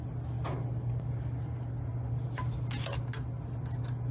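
A handful of faint metallic clicks and taps as the twisted tabs holding the brass front door of a sheet-metal toy locomotive body are worked loose, over a steady low hum.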